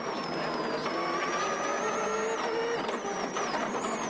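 Subaru rally car's turbocharged flat-four engine heard from inside the cockpit at speed, its revs climbing and then dropping about three seconds in, with a high whine above.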